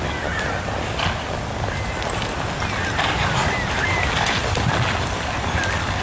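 Cutting horse's hooves thudding and scuffing in the arena dirt as it works a cow, with a few sharp hoof strikes between about three and five seconds in, over a steady low rumble and short high chirps.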